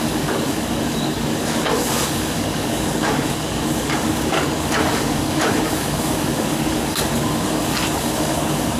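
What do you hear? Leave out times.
Scattered light clicks and scrapes of a metal spatula on a gas grill's grate, about a dozen short knocks spread through, over a steady low hum.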